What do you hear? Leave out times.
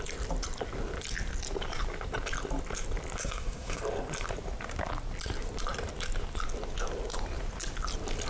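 A person chewing and biting mouthfuls of rice with fish curry: a steady run of many short, wet mouth clicks.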